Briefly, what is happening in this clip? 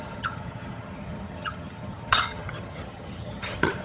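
Metal spoon clinking and scraping against a ceramic bowl of raw duck eggs.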